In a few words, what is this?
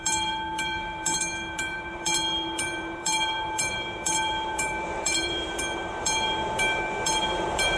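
crossing bell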